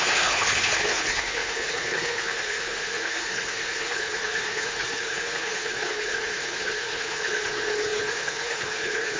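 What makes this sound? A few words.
car engine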